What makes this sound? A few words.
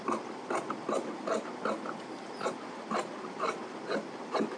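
scissors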